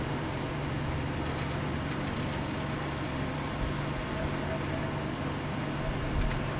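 Comfort Zone CZ121KM 12-inch table fan running steadily: an even low hum with a rush of air.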